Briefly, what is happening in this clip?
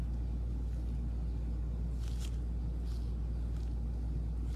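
Steady low hum, with a few faint light clicks and taps scattered through it.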